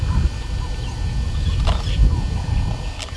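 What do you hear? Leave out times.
Two impala rams sparring.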